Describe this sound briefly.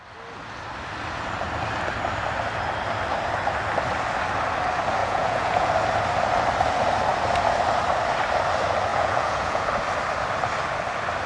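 Distant jet airliner engines roaring.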